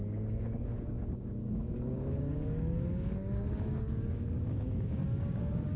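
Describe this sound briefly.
Kawasaki Ninja ZX6R inline-four engine accelerating hard through the gears.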